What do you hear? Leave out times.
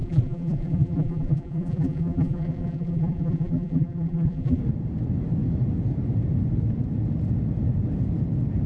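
Steady low rumble of an Airbus A330-300 airliner's jet engines and airflow, heard inside the passenger cabin in flight, with a faint steady whine above it.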